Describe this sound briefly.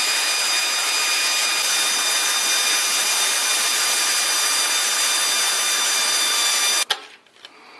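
A power tool running continuously with a steady high whine, loosening the connecting rod cap bolts of an engine.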